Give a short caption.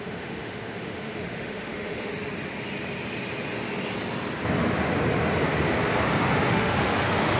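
Aircraft jet engines roaring during a takeoff run.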